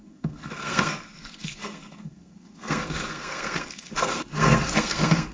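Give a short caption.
Hook knife cutting into basswood.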